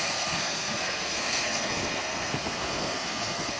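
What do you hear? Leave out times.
Twin jet engines of a Boeing 757-200 taxiing past at low power.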